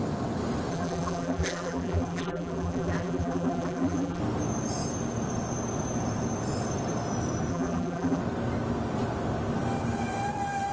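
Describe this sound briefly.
Meitetsu electric commuter train running on the rails, a steady rumble with occasional clicks from the wheels and track.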